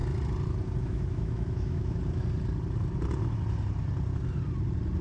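Pit bike engines running steadily at low revs, the camera rider's own bike loudest. A short knock or clatter comes about three seconds in.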